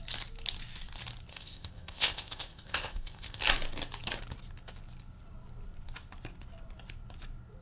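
A hockey card pack's wrapper being torn open and crinkled in the hands, with loud rustling surges about two and three and a half seconds in. After that come softer flicks and clicks of the cards being handled.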